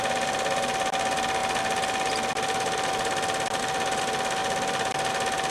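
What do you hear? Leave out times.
Steady mechanical whirr of a running film projector, with a constant high-pitched tone over an even hiss.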